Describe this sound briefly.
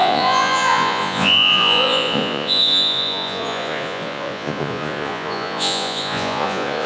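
Basketball game in a large gym: the ball bouncing on the hardwood floor, sharp sneaker squeaks and thuds, and players' voices calling out, all echoing in the hall.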